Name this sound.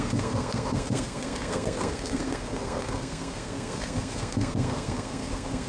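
hand handling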